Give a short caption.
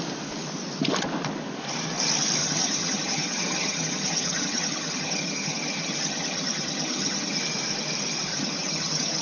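Spinning reel being cranked steadily, its gears giving a high whirring as the lure is retrieved.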